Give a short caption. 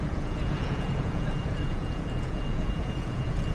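City street traffic: a steady low rumble of engines.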